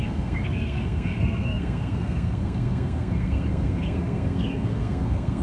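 Outdoor ambience: a steady low rumble with small birds chirping on and off, in short high notes.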